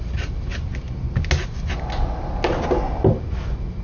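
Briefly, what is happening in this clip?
Soft scuffing and rubbing of a foam brush working stain onto cut-out wooden pieces, with light taps throughout and a few sharper knocks, over a low steady hum.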